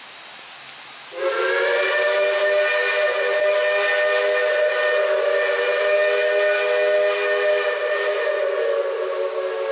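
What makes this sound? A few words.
steam whistle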